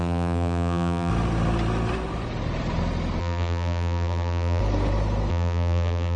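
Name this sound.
backhoe engine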